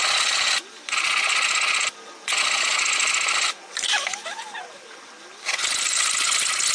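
Railroad-spike knife blade rasping across a wet sharpening stone in repeated strokes, each about a second long with short pauses between: the edge being sharpened.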